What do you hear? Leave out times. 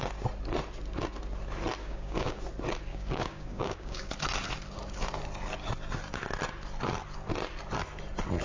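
Close-miked crunching of packed shaved ice being bitten and chewed.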